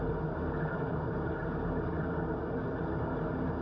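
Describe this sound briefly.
Steady machine hum heard underwater in a swimming pool: a constant low drone with several steady tones stacked over it and no change in pitch or level.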